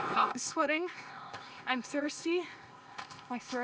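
A woman's voice talking in short phrases close to the microphone, after a loud din cuts off abruptly about half a second in.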